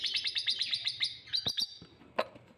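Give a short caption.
Pet parrots in a breeding aviary, lovebirds and ringneck parakeets, chirping and squawking.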